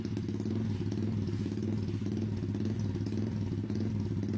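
Yamaha Y15ZR motorcycle's single-cylinder engine idling steadily and loudly through a modified 'Ysuku' exhaust.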